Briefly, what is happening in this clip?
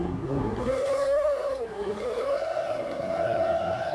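Brushless motors of an FPV freestyle quadcopter (Botgrinder V4 1750kv motors on Bluejay ESC firmware) whining, the pitch gliding up and down with the throttle over a rush of air.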